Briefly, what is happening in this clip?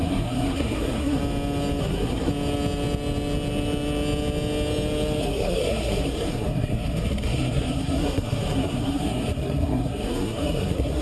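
Husqvarna 125 WRE's two-stroke single with a Giannelli exhaust, ridden at speed. The engine note climbs slowly.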